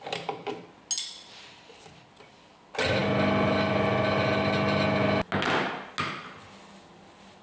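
Homemade lathe's electric motor running steadily with a level hum, spinning the sandpaper-covered plywood wheel for about two and a half seconds before cutting off suddenly. A few light taps and clicks before it, and a couple of knocks after.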